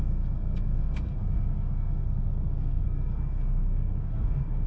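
Kenworth T680 semi tractor's diesel engine running at low revs, heard from inside the cab as the truck creeps slowly. There are two faint clicks about a second in.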